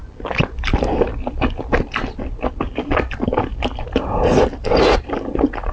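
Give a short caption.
Close-miked chewing of wide potato-starch noodles in chili oil, with dense wet mouth clicks and smacks. A few louder slurping bursts come about a quarter, two-fifths and nearly all the way through.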